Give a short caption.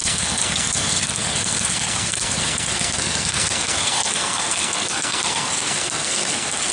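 Typhoon rain falling steadily on puddles, leaves and ground.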